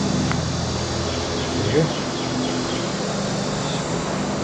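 Steady outdoor insect buzzing over a low, even hum, with a faint tick and a short faint chirp about one and a half seconds in.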